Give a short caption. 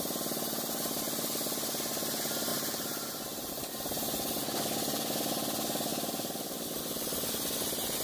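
Band sawmill running, its steel blade cutting lengthwise through a teak log with a steady machine hum that swells and eases slightly.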